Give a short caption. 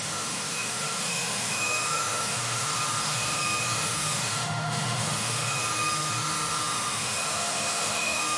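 Drum floor sander running over a walnut plank floor: a steady motor hum with a high whine and the hiss of the abrasive on the wood.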